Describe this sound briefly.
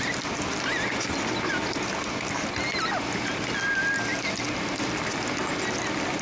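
Mother dog licking and cleaning her newborn puppy: faint, irregular wet licking clicks.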